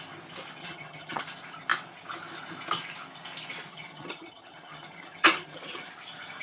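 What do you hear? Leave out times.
Water running and dripping inside an LG WW140NP RO water purifier, with several sharp plastic clicks and knocks as its tubing and push-fit connectors at the filters are handled; the loudest knock comes late on.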